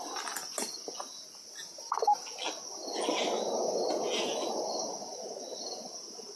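Insects trilling steadily in a high continuous buzz. About two seconds in comes one brief, sharp chirp, and a soft rushing noise swells and fades over the next couple of seconds.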